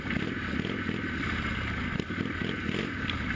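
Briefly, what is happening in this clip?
Motorcycle engine running steadily at low speed, loud and close to the microphone, as the bikes roll slowly along.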